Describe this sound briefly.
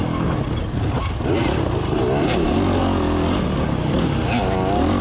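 Honda CRF450 single-cylinder four-stroke dirt bike engine racing hard.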